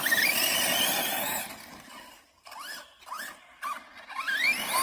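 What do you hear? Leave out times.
Arrma Kraton 4S RC truck's brushless motor and drivetrain whining, the pitch rising and falling as it accelerates hard and brakes.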